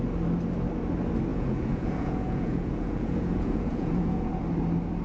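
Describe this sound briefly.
Diesel train running at speed, heard from inside the carriage: a steady drone with a low engine hum and rail noise.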